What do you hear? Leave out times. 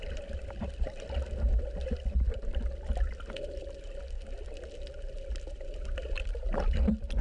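Ship-deck background of a research vessel: a steady machinery hum over a low rumble.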